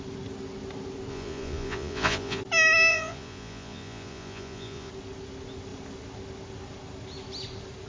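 A cat gives one short meow, about half a second long, about two and a half seconds in, just after a few sharp clicks. A faint quick series of high chirps, like a small bird, comes near the end over a steady low hum.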